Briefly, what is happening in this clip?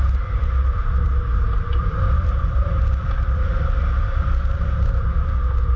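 Rushing air buffeting the microphone of a camera mounted on a hang glider's wing in flight: a loud, steady low rumble with a faint steady whistle above it.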